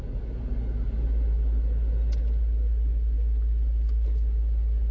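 Loud, steady low rumble aboard a boat under way across open water, the drone of the vessel and its motion filling the low end.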